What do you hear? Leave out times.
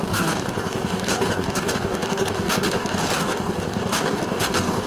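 Small engine of the rail vehicle WCRG 1945 running steadily as it travels along the track. The sound is loud and unbroken throughout, with no change in pace.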